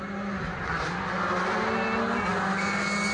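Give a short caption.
Rally car engine running hard at high revs on a tarmac stage.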